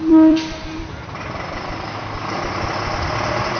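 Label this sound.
diesel locomotive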